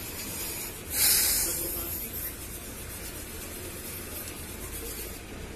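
Fingers rubbing Autosol polish into a clear plastic cover, a dry rubbing hiss that is loudest about a second in, over a steady low rumble.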